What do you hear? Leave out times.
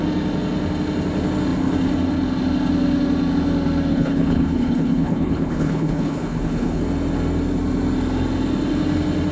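Alexander Dennis Enviro200 MMC bus's diesel engine and Allison automatic gearbox heard from inside the saloon, pulling steadily under way.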